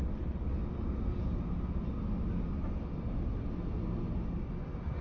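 Steady low rumble of a commuter train running along the track, heard inside the passenger car.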